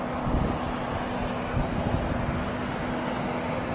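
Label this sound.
jet engine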